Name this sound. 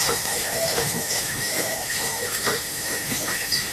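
frying pan sizzle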